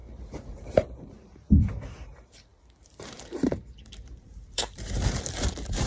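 Clear plastic bag crinkling and rustling as it is handled, with a few scattered clicks and a dull bump early on, then a dense burst of crackling near the end.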